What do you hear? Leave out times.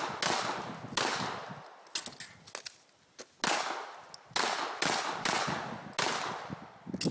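Handgun shots fired in quick pairs and short strings, about eighteen in all, each a sharp crack with a short echo tail, with brief pauses between groups: a competitor shooting a timed USPSA course of fire through barricade ports.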